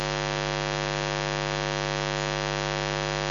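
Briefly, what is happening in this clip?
Steady electrical mains hum with many harmonics.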